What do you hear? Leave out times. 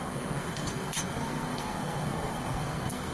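Scattered small metal clicks of parts being handled as a scope mount is fitted to a rifle's rail, about five in all.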